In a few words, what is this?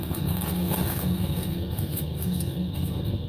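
cling film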